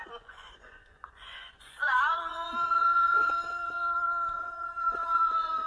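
A drawn-out, high wailing voice from a phone's speaker, a played-back sahur wake-up call. It starts about two seconds in and is held on one almost unchanging pitch for about four seconds, after a quieter opening with a few faint clicks.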